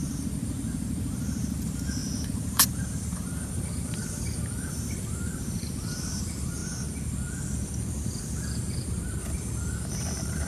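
Rural outdoor ambience: a steady low rumble under a constant high thin whine, with a faint short call repeating about every three quarters of a second. There is one sharp click about two and a half seconds in.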